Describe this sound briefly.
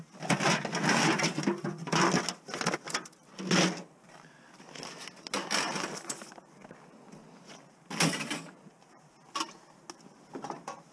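Irregular clattering, knocks and rattles of scrap being handled and taken apart, in uneven bursts with short pauses between.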